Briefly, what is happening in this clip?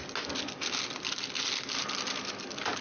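Thin plastic wrapping crinkling as it is handled and peeled off a smartphone, in two long stretches.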